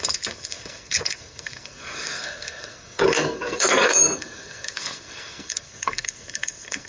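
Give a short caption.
Metal hand tools clinking and clicking against each other and the engine as a spark plug socket wrench is fitted and worked on a spark plug in the cylinder head.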